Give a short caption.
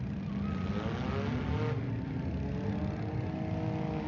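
Demolition-derby cars' V8 engines revving hard, several at once, their pitch rising and falling, with short high squeals now and then.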